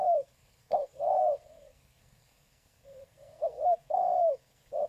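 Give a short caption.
Spotted dove (tekukur) cooing.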